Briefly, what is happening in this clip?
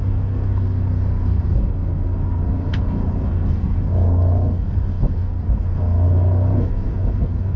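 Mercedes-AMG SL55's 4.0-litre twin-turbo V8 accelerating.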